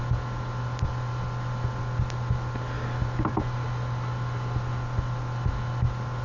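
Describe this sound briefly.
Computer mouse clicking now and then, some clicks in quick pairs, over a steady low hum.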